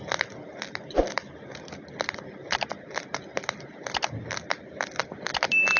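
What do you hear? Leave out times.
Raw rice grains being chewed close to the microphone: a fast, irregular string of sharp crunches.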